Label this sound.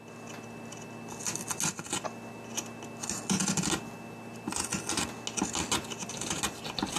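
carving tool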